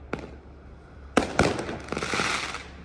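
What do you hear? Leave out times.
Aerial fireworks going off: clusters of sharp bangs as shells burst, the later ones trailed by a crackling hiss.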